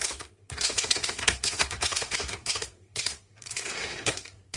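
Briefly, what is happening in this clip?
1958 Adler Special manual typewriter being typed on: a fast, steady run of key strikes, the typebars hitting the paper on the platen, broken by several short pauses.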